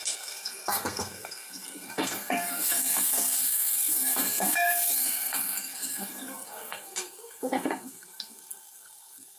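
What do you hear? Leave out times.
A wooden spatula scrapes and knocks against an aluminium pot, stirring turmeric into onions, green chillies and garlic frying in oil.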